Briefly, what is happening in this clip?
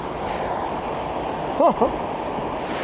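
Steady rushing water from river rapids.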